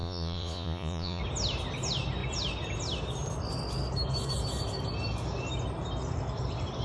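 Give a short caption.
Backyard songbirds chirping and singing, with several runs of quick downward-sweeping notes, over a steady low background rumble.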